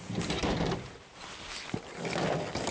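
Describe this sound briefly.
Pickup truck tailgate being opened.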